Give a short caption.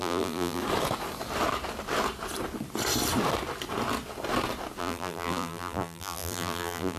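Ice being bitten and chewed close to the microphone: a continuous crunching and crackling, with a few louder sharp cracks from harder bites.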